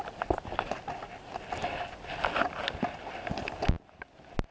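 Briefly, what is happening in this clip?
Close handling noise of scuffs, rustles and scattered clicks as a catfish on a rope is worked into a mesh fish basket on dirt ground.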